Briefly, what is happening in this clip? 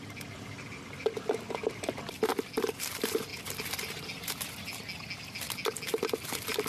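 Water trickling and dripping, with a couple of single knocks.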